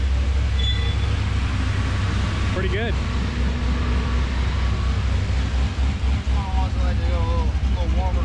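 C6 Corvette's V8 idling steadily on a chassis dyno between pulls, a low even rumble. People talk faintly over it.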